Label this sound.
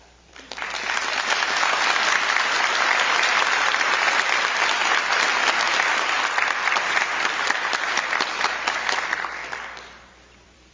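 applause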